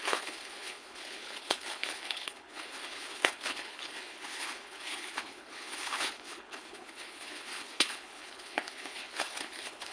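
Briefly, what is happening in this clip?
Plastic bubble wrap crinkling and crackling as it is unwrapped by hand, with many sharp crackles over a steady rustle.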